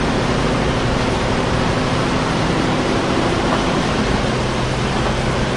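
Inside a moving city bus's passenger cabin: a steady low engine drone under road and air noise. The engine note changes about four seconds in.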